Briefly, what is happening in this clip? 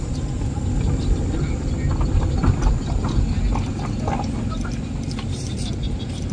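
Low, steady rumble of a car's engine and tyres rolling slowly over a dirt track, heard from inside the cabin.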